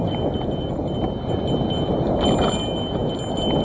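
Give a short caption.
Hardtail bike with skinny tyres rolling fast down a dry dirt trail: a steady rush of tyre and wind noise with the frame and parts rattling and clinking over every bump.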